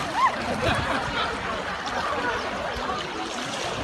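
Swimming pool ambience: water splashing and lapping, with the distant calls and chatter of swimmers scattered throughout.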